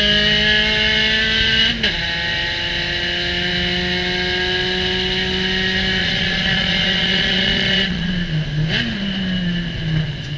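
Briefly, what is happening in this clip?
Spec Racer Ford Gen3 engine heard on board at racing speed, climbing in pitch under full throttle with wind rushing past the open cockpit.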